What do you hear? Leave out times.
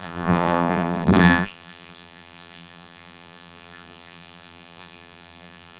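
Bathroom sink tap running.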